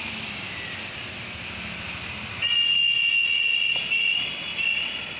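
Road traffic with vehicle engines running. About two and a half seconds in, a high-pitched steady tone sounds for over a second, then breaks into a string of short beeps.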